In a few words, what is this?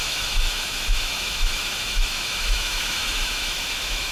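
dam water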